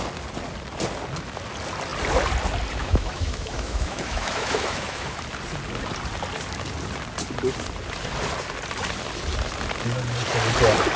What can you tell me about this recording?
Soundscapes > Nature
Waves beach rain
Sounds of Saména beach in Calanques National Park.
Calanques, beach, nature